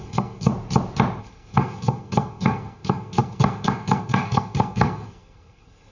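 Kitchen knife slicing an onion on a thick round wooden chopping board, the blade knocking against the wood in an even rhythm of about four strokes a second. The chopping stops about five seconds in.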